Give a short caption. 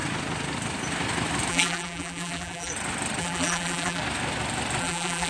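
Kubota DC-105X combine harvester's diesel engine running steadily as the tracked machine crawls across the ferry deck and steel ramps. Several sharp metallic knocks come through.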